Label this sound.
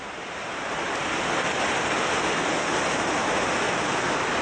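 outdoor ambience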